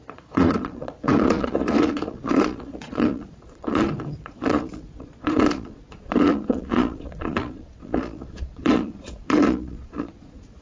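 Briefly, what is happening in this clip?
A mouthful of Turkestan clay being chewed.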